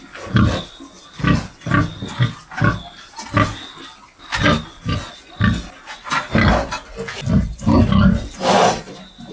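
Domestic pigs grunting: short, separate grunts about once a second, coming quicker together late on.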